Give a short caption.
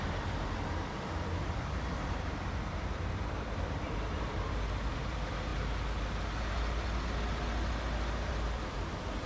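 Heavy military trucks carrying missile launchers driving past on a wet road: a steady diesel engine rumble with tyre hiss on the water.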